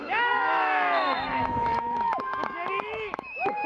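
A sharp crack right at the start, from the shot on goal, then several players shouting and yelling in celebration of the goal, with long held shouts.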